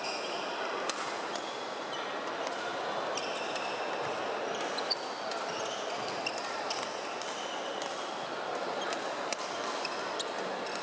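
Badminton rally: sharp racket strikes on the shuttlecock and short high squeaks of shoes on the wooden court, over steady background chatter in a large, echoing sports hall.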